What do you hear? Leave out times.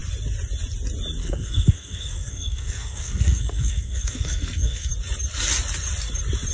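Night insects, likely crickets, trilling steadily in a high, finely pulsing chorus with a faster ticking chirp beneath it, over faint low rumble and a few soft clicks.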